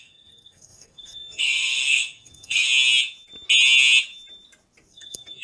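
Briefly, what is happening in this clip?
Fire alarm horns sounding the temporal-three evacuation signal: three short blasts, a pause.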